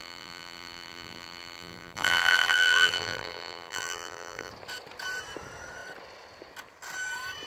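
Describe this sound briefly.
Tamiya DF-03 RC buggy's 7700kV brushless motor on a 3S LiPo, whining through repeated bursts of throttle, its pitch sweeping up with each acceleration.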